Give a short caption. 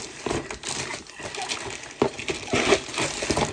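Packaging crinkling and tearing as a parcel is opened by hand.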